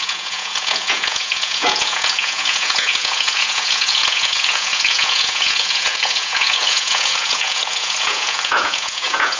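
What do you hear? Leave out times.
Hot oil sizzling in an iron kadai.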